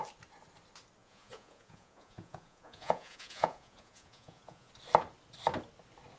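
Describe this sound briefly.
A knife chopping produce on a board in a few separate, irregular strokes.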